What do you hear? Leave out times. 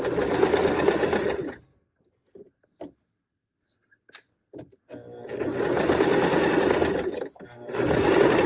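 Electric sewing machine stitching in four runs.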